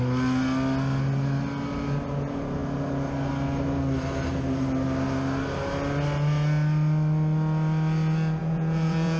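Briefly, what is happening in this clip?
Race car engine heard from the car's own in-car camera under racing load, its note climbing steadily through the revs.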